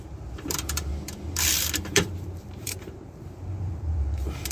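Ratchet and socket extension being worked against a tight oil drain plug: a few sharp clicks and short scraping, knocking bursts from the tool.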